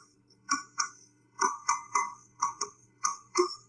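Pen tip tapping and clicking against a smart-board screen as words are handwritten: a run of about ten short, uneven ticks.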